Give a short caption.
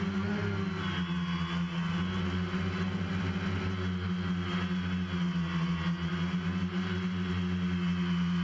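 Multirotor drone's electric motors and propellers buzzing steadily, heard close up from the drone itself, the pitch drifting slightly up and down as the motor speeds change in flight.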